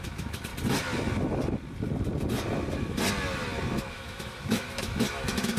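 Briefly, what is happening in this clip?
Husqvarna TX300 300cc two-stroke dirt bike engine revving as it is ridden, its pitch climbing and dropping repeatedly with throttle and gear changes.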